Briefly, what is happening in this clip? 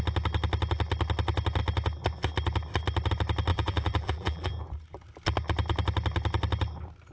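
Paintball marker fire.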